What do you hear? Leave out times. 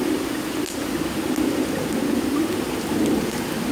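Irregular sharp crackles and ticks, typical of a wood campfire burning, over a soft outdoor background.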